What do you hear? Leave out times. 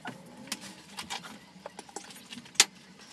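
A plastic spatula scrapes and taps a nonstick frying pan while rice grains are dry-roasted and rattle across it. There are scattered sharp knocks of pan and utensil.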